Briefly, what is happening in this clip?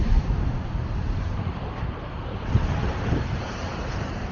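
Wind buffeting the microphone in gusts, with small waves washing onto a sandy shore underneath.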